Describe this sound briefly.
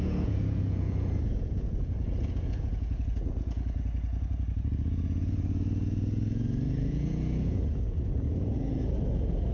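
KTM 950 Super Enduro R's 942 cc V-twin engine under way. Its note climbs in pitch and drops back again and again as the rider accelerates, shifts and eases off.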